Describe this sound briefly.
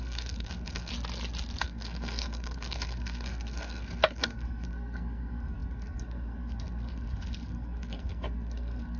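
Packaging crinkling and rustling as it is unwrapped by hand.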